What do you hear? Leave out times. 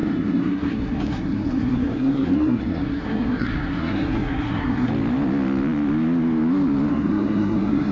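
2019 Husqvarna FC450's single-cylinder four-stroke engine, fitted with an FMF Titanium 4.1 silencer, running hard under race throttle, its revs rising and falling again and again as the rider works the throttle.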